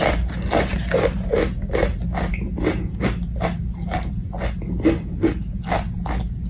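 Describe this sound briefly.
A crunchy tortilla chip, the Paqui One Chip Challenge chip, being chewed close to the microphone.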